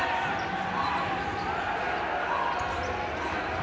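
Basketball being dribbled on a hardwood court amid arena crowd noise and the chatter of nearby spectators.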